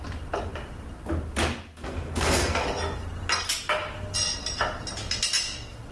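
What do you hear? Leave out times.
Irregular metal clanks, knocks and scrapes as a bar and hands work the front oil pump loose from a Ford AOD automatic transmission's aluminium case.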